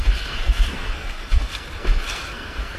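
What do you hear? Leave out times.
Wind buffeting the microphone in constant gusty rumbles over the hiss and splash of water rushing past a Starboard 94 windsurf board sailing through chop.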